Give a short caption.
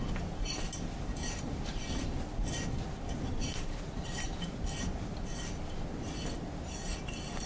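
Light metallic clicks and clinks from the steel parts of a homemade tap ratchet being handled and worked by hand.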